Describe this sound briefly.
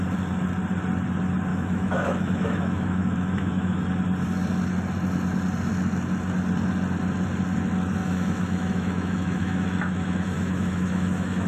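Crab frying in bubbling oil in a pan, a steady sizzling hiss over a constant low hum.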